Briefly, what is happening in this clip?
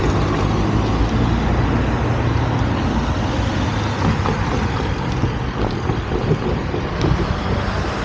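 Road traffic.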